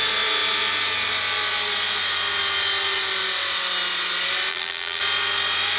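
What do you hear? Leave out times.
Align T-Rex 250 micro electric RC helicopter flying: a steady, high-pitched whine from its electric motor and gears, with the whirr of the rotor.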